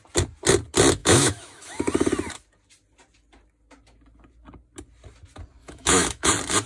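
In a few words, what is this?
cordless drill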